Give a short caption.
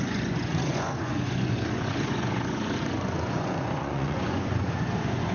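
Motorcycles and a quad bike riding past one after another, their engines running.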